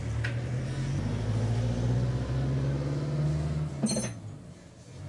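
An engine running steadily, with a sharp metallic clink about four seconds in, after which the engine sound drops away for about a second before returning.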